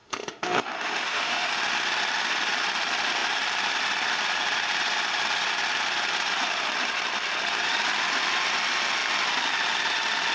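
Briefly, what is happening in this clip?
Variable-speed electric drill running steadily at medium speed, driving a homemade paint shaker that rattles a clamped jar of metallic paint back and forth.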